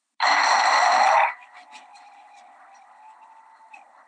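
Applause from a roomful of people, heard over a remote video-call link. A loud burst of clapping comes about half a second in, then after about a second it drops to a faint, garbled remnant with a thin steady tone.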